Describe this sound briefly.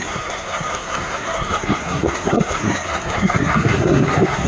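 Diesel locomotive engine working under load as it hauls a passenger train away from a standstill, with uneven low thumps through the rumble.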